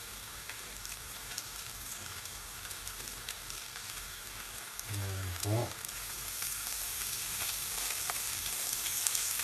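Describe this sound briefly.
Hot oil sizzling and crackling in a frying pan as small flour-coated latterini (sand smelt) fry.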